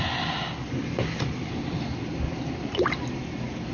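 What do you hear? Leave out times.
Water splashing and dripping at the surface of a shallow fish pond.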